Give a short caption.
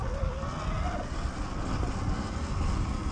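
Sur-Ron X electric dirt bike riding along a dirt and leaf trail: wind buffeting the microphone over the rumble of the tyres.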